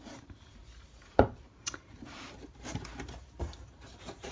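Cardboard mailer box being opened by hand on a wooden tabletop: flaps rubbing and scraping, with a few sharp knocks, the loudest about one and a half seconds in.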